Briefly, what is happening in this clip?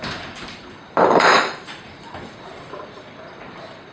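Kitchenware being handled on a stone countertop: a few light knocks.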